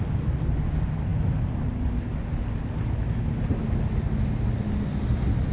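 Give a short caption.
Wind buffeting the microphone over a steady hum of road traffic, with the sea washing against the seawall.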